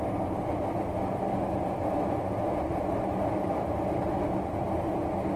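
Steady machine hum with a few even tones in it, unchanging throughout.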